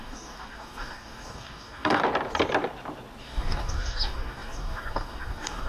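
Birds calling: thin high chirps throughout, with a loud run of calls about two seconds in. A low, steady rumble sets in about halfway through.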